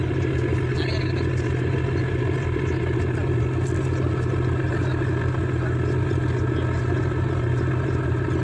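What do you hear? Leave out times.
A boat's engine running steadily, heard from on board as a constant low drone.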